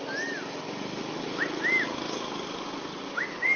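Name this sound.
bird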